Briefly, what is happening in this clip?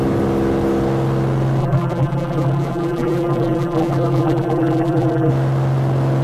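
Light propeller aircraft's engine and propeller, heard from inside the cockpit.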